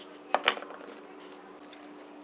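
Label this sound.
tamarind pods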